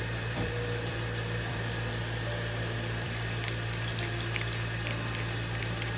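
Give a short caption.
Bathroom sink faucet running steadily as a thin trickle, over a steady low hum, with a few faint ticks.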